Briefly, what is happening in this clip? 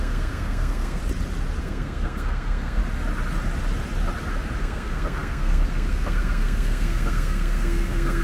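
Steady city street traffic: cars, buses and trolleybuses driving along a busy avenue with a constant low rumble.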